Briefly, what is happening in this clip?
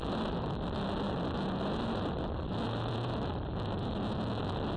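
A radio-controlled model's motor running steadily, heard as a loud, distorted hum through the overloaded microphone of a small onboard camera.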